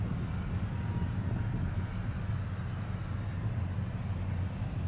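Jet airliner's engines running steadily on the runway: a low, even rumble with a hiss of noise above it.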